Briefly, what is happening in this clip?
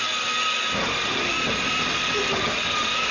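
Battery-powered children's ride-on Hummer H2 driving, its electric drive motors whining steadily.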